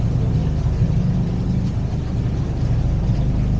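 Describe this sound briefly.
A narrowboat's diesel engine idling steadily with an even low throb.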